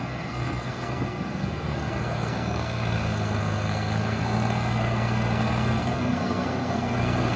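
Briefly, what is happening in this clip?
Swaraj 744 FE tractor's three-cylinder diesel engine working under load, pulling a heavily loaded trolley.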